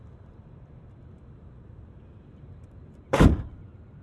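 The hood of a 1973 Mercedes-Benz 450SEL (W116) is slammed shut: one heavy, solid thud a little over three seconds in. It closes like a bank vault.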